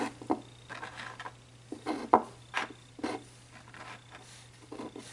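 Oracle cards being handled on a table, likely shuffled or slid: a run of soft, irregular swishes and taps.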